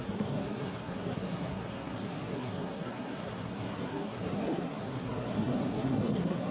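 Steady rain during a thunderstorm, with a low rumble of thunder swelling in the last few seconds.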